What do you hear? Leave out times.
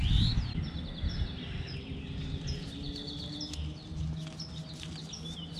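Small birds chirping and trilling repeatedly over a low outdoor rumble, with scattered clicks and rustles of hands pulling plants.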